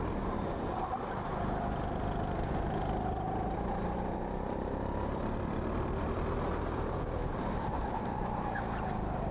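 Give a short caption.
Go-kart engine running hard on a lap of the track, its note rising and falling with the revs through the corners and straights.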